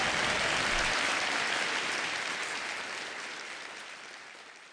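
Applause, a dense clapping that fades away steadily over about five seconds after an award is announced.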